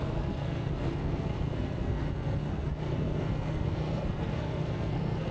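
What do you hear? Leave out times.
Motor vehicle engines running in street traffic: a constant low engine hum with road noise over it.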